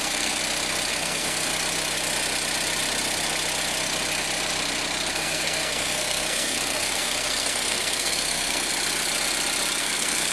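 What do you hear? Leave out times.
Diesel engine of a Daewoo Solar 50W-III wheeled mini excavator running steadily, heard close to its engine compartment.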